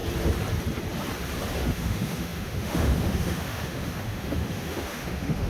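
Motor launch under way on open water: wind buffeting the microphone over steady rushing water along the hull.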